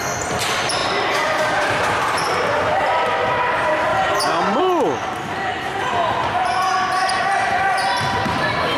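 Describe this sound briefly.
Basketball game on a hardwood gym court: the ball bouncing and players' shoes on the floor amid continuous voices of players and spectators calling out, all echoing in the large gym.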